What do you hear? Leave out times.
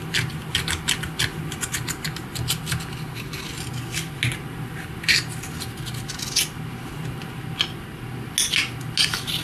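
Scattered sharp clicks and taps of makeup containers and tools being handled in preparation for mixing into slime.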